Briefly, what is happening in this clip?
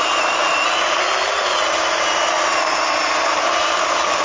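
Craftsman 20V cordless pruning chainsaw's brushed electric motor running under load, its 6-inch bar and chain cutting a 4-inch limb at the saw's maximum capacity.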